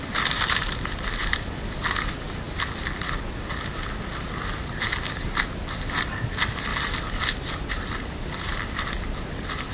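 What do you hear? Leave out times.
Newspaper rubbed, scrunched and crumpled against a muskrat pelt on a stretcher to flesh it, heard as faint, irregular bouts of rustling and crinkling with a few sharper crackles.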